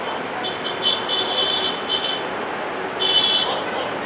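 Steady outdoor background noise at an open ground. Twice, a high-pitched trilling whistle sounds over it: once for about two seconds starting near the beginning, and again briefly near the end.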